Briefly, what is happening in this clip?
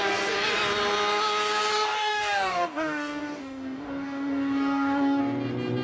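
Gloria single-seater racing car's engine running at high revs.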